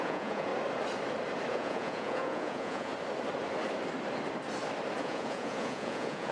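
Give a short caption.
Freight train of autorack cars rolling past close by on a curve: a steady rumble and clatter of steel wheels on rail.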